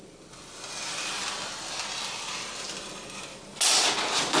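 Utility knife drawn through a cork underlayment sheet, a steady scratchy scrape lasting about three seconds. Near the end come two sudden, louder scuffing noises, under a second apart.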